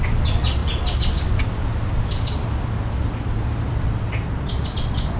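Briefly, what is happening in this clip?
Small bird chirping in three runs of quick, high, repeated notes, over a steady low outdoor rumble.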